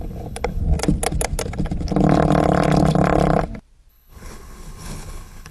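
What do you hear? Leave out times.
Kinetic sand being cut and scraped.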